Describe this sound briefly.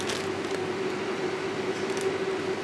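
Metal wire shopping trolley rolling across a shop floor: a steady rumble from its wheels and basket.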